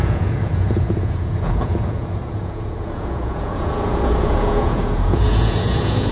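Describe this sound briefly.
Engine and road rumble of a large vehicle heard from inside its cab as it rolls slowly along.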